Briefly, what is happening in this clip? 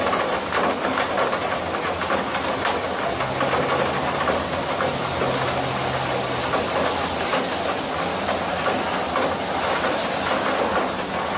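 Steady rain on a window: an even hiss dense with small drop ticks.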